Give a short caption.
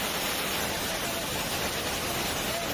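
Waterfall: heavy water falling and splashing in a steady, loud rush.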